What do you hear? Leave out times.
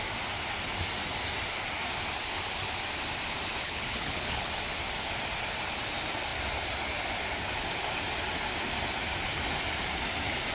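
Steady rushing noise of a mountain bike being ridden: wind rumbling on the microphone over the hiss of tyres rolling on the trail.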